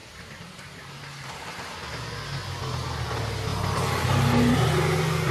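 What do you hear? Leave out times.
A car approaching and passing on the road.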